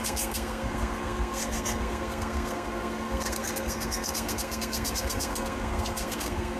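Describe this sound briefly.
A gas geyser's water-valve magnet being rubbed by hand with abrasive paper: a run of uneven rasping scrape strokes. The magnet is being cleaned so that it can rise to the sensor again, without which the geyser will not start.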